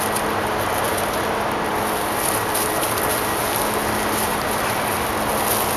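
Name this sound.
rustling leaves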